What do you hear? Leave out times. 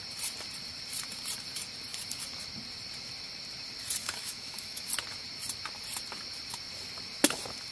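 A steady, high insect chorus drones throughout.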